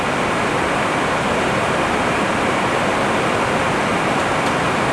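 Airbus A321 cockpit in flight: a steady, even rush of airflow noise with no changes.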